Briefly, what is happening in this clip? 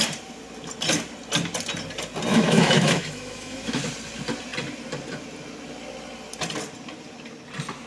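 Komatsu PC78US mini excavator working earth: engine running steadily under irregular clanks and knocks from the bucket and tracks.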